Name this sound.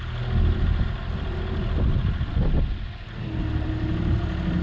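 engine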